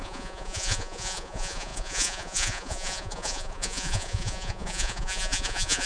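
Wet, salted piñon nuts shaken in a small pan over a Firebox stove: a rhythmic scraping rustle of nuts sliding in the pan, about two strokes a second at first, quickening to about five a second near the end. A steady low rumble runs underneath.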